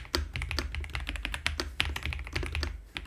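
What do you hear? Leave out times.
Continuous fast typing on a mechanical keyboard fitted with Avocado switches on a polycarbonate (PC) plate: a dense, steady stream of key clacks and bottom-outs.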